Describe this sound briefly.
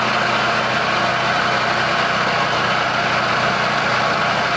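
27 hp Kohler V-twin engine of a Peterson swingblade sawmill running steadily with the saw spinning.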